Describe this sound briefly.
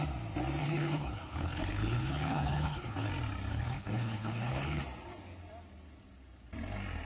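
Off-road 4x4's diesel engine revved hard under load as it claws up a muddy bank, the revs rising and falling in repeated surges, with thick black smoke marking heavy fuelling.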